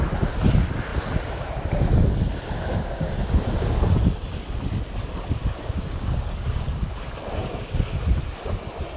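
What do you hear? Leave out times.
Wind buffeting the microphone over waves washing and splashing against the boulders of a rock breakwater, the surf swelling and falling away.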